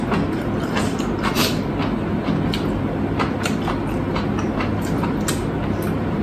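Eating sounds: chewing, with scattered small irregular clicks of a fork against the plate.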